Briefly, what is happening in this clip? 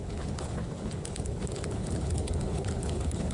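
Crackling fire, scattered sharp pops and snaps, over a steady low rumble of snowstorm wind.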